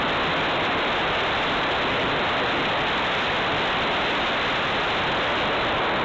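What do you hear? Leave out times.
Loud, steady rush of wind and propeller wash over the microphone of a small onboard camera on the wing of a ParkZone P-51 Mustang RC plane in flight.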